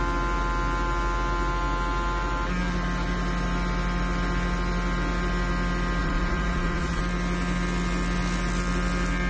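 Steady electrical hum and whine from a homemade high-voltage generator circuit driving a small DC motor that spins on its output. About three seconds in the tone shifts and a new low hum joins.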